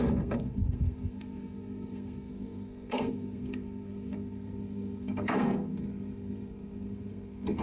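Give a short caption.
Clicks and knocks of the switches, knobs and sockets of a vintage valve tester being handled.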